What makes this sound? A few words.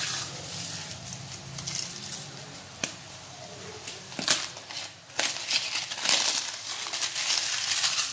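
papad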